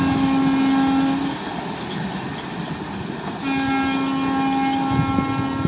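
Horn of the Bhopal–Dr. Ambedkar Nagar Intercity Express's locomotive, sounded as two long steady blasts on one note. The first ends about one and a half seconds in; the second starts near four seconds and is held to the end. Under it runs the rumble of the train on the rails.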